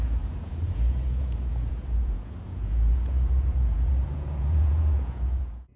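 Low, uneven rumble of wind buffeting a handheld microphone outdoors, over a faint steady hiss; it cuts off suddenly near the end.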